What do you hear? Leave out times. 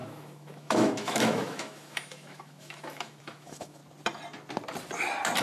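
Knocks and scraping of objects being handled and moved about.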